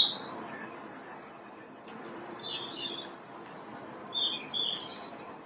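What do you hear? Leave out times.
European robin singing.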